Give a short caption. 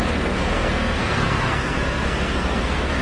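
Motor scooter riding at a steady pace on a paved road: engine running along with road and wind noise heard from the rider's position, a steady low rumble throughout.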